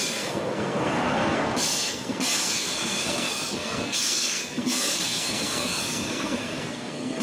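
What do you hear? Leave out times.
A Deutsche Bahn ICE high-speed electric train rolling past along the platform: a steady rumble of the cars with repeated bursts of high wheel squeal and clicks over the rail joints.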